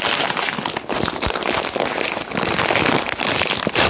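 Crinkly plastic chip bag of kettle cooked potato chips being handled and squeezed, rustling and crackling throughout.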